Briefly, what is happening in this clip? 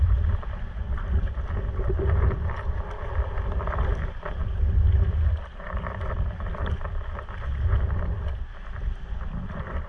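Water splashing and lapping as a Prijon Seayak 500 LV sea kayak is paddled, the paddle blades dipping into the water in uneven strokes, with a fluctuating low wind rumble on the microphone.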